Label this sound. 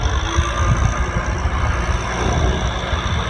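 tractor engine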